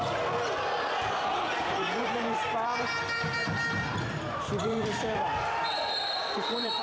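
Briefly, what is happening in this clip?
Handball match in a sports hall: the ball bouncing on the wooden court, players' shoes squeaking, and voices echoing through the hall.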